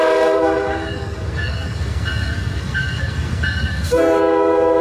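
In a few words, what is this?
train horn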